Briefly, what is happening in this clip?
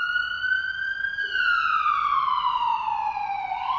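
Ambulance siren passing by.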